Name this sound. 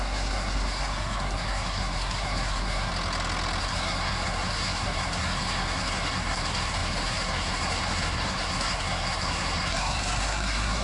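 loader engine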